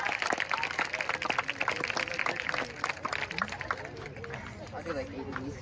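Scattered applause from a small crowd, dying away over about four seconds, with faint voices talking underneath.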